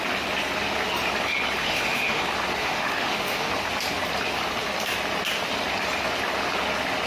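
Chicken gravy bubbling at a steady boil in an open aluminium pressure-cooker pot on a gas burner. Three or four brief sharp clicks come a little past the middle.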